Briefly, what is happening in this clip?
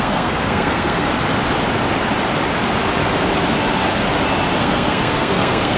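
Steady rush of surf washing up the beach, mixed with wind.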